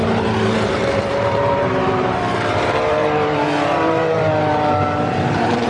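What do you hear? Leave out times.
Historic BRM racing cars passing one after another at speed, among them the front-engined BRM V16 with its supercharged 1.5-litre sixteen-cylinder engine. The multi-cylinder engine notes are loud and rise and fall in pitch as each car goes by.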